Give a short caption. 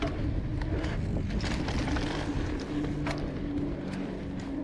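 Mountain bike riding down a dirt singletrack: continuous rumble and rush of the tyres on dirt and wind over the camera microphone, with scattered clicks and rattles from the bike over bumps and a steady low whir underneath.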